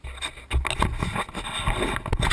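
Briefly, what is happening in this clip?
Irregular crackling, rubbing and knocking noise on a motorcycle-mounted camera.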